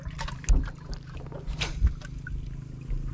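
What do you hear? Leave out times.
Water sloshing and trickling around a small fishing boat.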